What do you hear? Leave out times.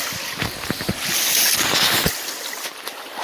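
Rain-swollen creek water rushing over flat bedrock in a steady hiss.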